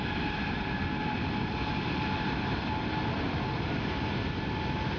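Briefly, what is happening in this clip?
Boeing 777's twin GE90 turbofans spooling up to takeoff thrust.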